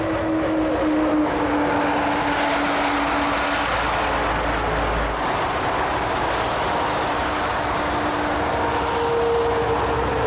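Airbus A300 twin turbofan jet engines running loudly as the airliner rolls along the runway: a steady jet noise with a whine that slides slowly down in pitch, and a higher whine coming in near the end.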